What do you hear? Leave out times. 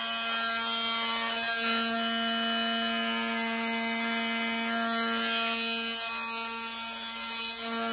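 Cordless Milwaukee oscillating multi-tool running at a steady pitch, its blade cutting a slot into a plastic helmet ear-cup shell.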